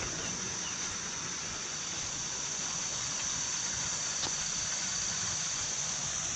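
A steady, high-pitched insect chorus over a low rumble, with a single small tick about four seconds in.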